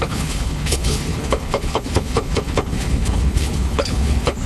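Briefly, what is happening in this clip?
Heavy meat cleaver chopping roast meat on a thick round wooden chopping block: quick runs of sharp knocks with short pauses between, over a steady low rumble.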